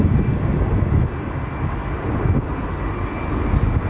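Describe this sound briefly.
Jet engines of airliners taxiing on the apron, the nearest a FedEx Boeing 757-200F freighter: a steady low rumble with a faint, thin whine above it.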